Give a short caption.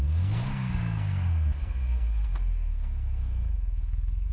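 Mercedes-Benz 190E 2.3's four-cylinder petrol engine idling.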